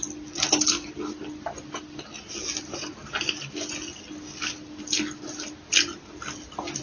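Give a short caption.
Close-up eating sounds: wet squelches and clicks of fingers mixing rice and lentil dal, with chewing and lip smacks, over a faint steady hum.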